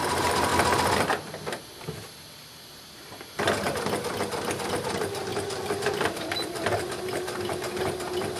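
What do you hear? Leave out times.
Electric domestic sewing machine straight-stitching through a folded fabric hem.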